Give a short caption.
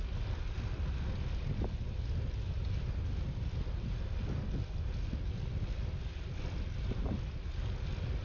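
Steady low rumbling wind buffeting the microphone of a camera moving along a cycle lane.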